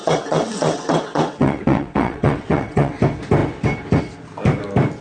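Whole spices (peppercorns, cumin seeds, cloves, cinnamon) being pounded in a mortar and pestle: a steady run of sharp knocks, about four a second.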